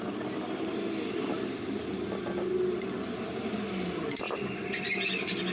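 Silicone sealant being laid with a caulking gun around a stone patch in a fridge's plastic liner, with a couple of sharp clicks about four and a half seconds in. Light scraping follows near the end as a spoon smooths the wet silicone, over a steady low hum.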